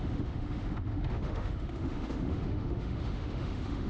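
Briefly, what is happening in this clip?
Outrider Coyote electric four-wheel-drive ATV driving off-road, a steady rumble of tyres and chassis over rough ground mixed with wind noise on the microphone.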